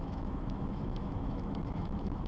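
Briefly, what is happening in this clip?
Steady road noise of a car driving on a wet road: engine and tyre rumble heard from inside the cabin through a dashcam's microphone.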